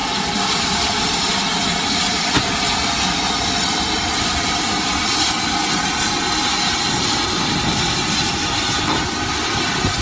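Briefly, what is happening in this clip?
GWR 'Large Prairie' 2-6-2 tank engine No. 4144 and its loose-coupled goods wagons rolling slowly past, with a steady hiss of steam over the running of the wheels on the rails.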